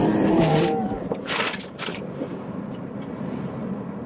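A man biting into a bacon burger and chewing with his mouth full, with a hummed "mmm" in the first second. A few short crackling noises follow as he chews, the clearest about one and a half seconds in.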